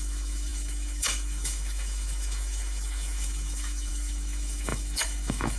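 Two loud, short kissing smacks, about half a second in and about four and a half seconds in, each followed by one or two fainter smacks, over a faint steady hum.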